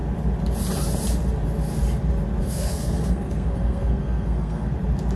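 Nylon tent fabric rustling and swishing in a few soft bursts as the pop-up tent is handled and moved, over a steady low rumble.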